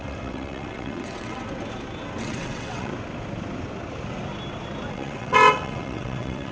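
One short car horn toot, well above a steady background of street traffic noise.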